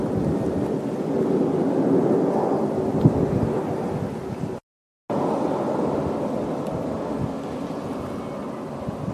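Steady rumble of aircraft engines overhead, swelling around two to three seconds in. It cuts out abruptly for a moment just past the middle.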